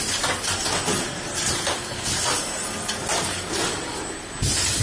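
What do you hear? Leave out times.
KTK automatic screen printing machine running, with repeated mechanical clicks and knocks over a steady hum.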